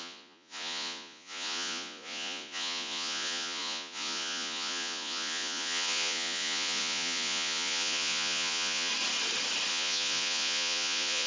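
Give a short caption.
Tamiya TB02D electric RC touring car drifting on a marble floor, its motor and drivetrain whining in spurts as the throttle goes on and off, with brief pauses.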